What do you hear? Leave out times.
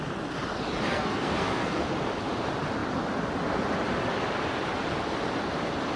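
Ocean surf.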